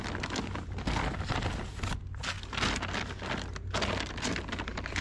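Plastic wrapping and bags crinkling and rustling as gloved hands rummage through a stuffed tote bag: a dense, uneven run of crackles.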